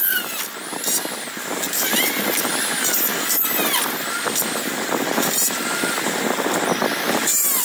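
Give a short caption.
A steady hum of distant road traffic, over which a hand-held pointed steel tool scrapes and clicks on the aluminium cylinder of a Yamaha RX135 two-stroke engine.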